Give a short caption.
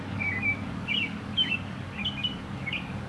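American robin singing.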